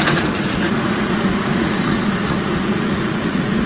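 Sliced zucchini and yellow squash sizzling in a nonstick frying pan as a steady hiss, over the steady hum of the stove's vent fan. A utensil clatters briefly against the pan at the start.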